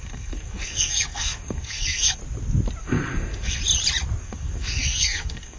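Wind rumbling on the microphone and water lapping at a kayak, with a marsh bird giving short, high, wavering chirping calls about every second or so.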